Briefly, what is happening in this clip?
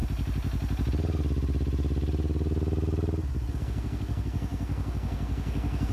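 Kawasaki Ninja 400 parallel-twin engine running through an Akrapovic full-system exhaust while riding.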